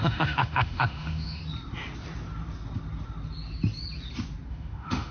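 Rustling and a quick run of soft knocks, about half a second in, as a reindeer hide is handled close to the microphone, with small birds chirping faintly now and then.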